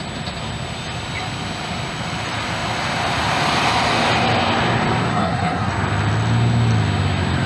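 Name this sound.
car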